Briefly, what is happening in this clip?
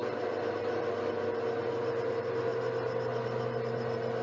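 Metal lathe running steadily as an adapter piece is machined, its motor and gears giving a constant whine.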